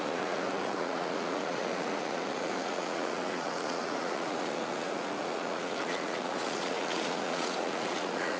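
Small surf waves washing steadily onto the beach at the water's edge.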